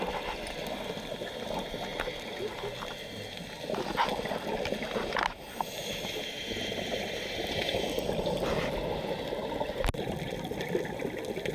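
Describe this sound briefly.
Muffled underwater sound heard through a dive camera's housing: a scuba diver's regulator breathing.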